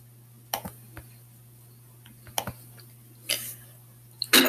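Steady low hum picked up by a computer microphone, with a few sharp clicks about one second and two and a half seconds in, then a short loud vocal sound near the end.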